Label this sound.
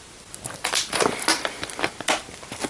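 plastic bottle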